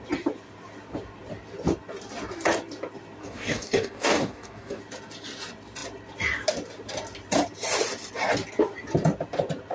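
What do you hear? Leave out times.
A large cardboard shipping box being handled and pulled at by hand as someone tries to open it: irregular knocks, thumps, scrapes and rustles of cardboard.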